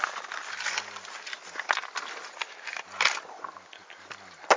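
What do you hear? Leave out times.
Clicks and light rattles of fishing tackle being handled: lures picked from a plastic tackle box and line worked onto a spinning rod.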